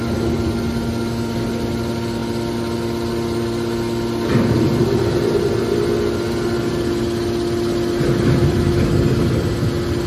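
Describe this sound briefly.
Hydraulic scrap-metal baler running: its electric motor and hydraulic pump give a steady hum that swells louder a few times under load.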